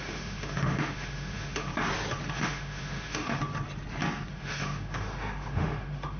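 Sliced onions squeezed by hand in a metal mesh strainer over a stainless-steel sink to press out their liquid: irregular clinks and knocks of the strainer, roughly one a second, over a steady low hum.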